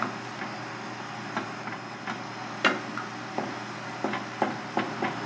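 Wooden spatula knocking and scraping against an aluminium saucepan while stirring milk: a string of irregular light clicks over a steady low hum, with one sharper knock about two and a half seconds in.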